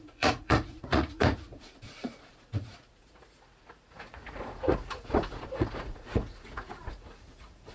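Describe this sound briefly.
Irregular sharp knocks and clatter in a small room, in clusters.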